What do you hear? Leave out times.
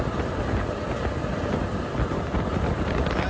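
Restaurant kitchen rooftop exhaust fan running, heard close up at its opening: a steady, noisy rush of moving air with a low motor hum.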